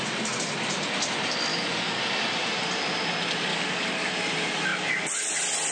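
A truck driving past close by: its engine gives a steady low drone under loud road noise. Near the end the sound cuts abruptly to a thinner, steady hiss.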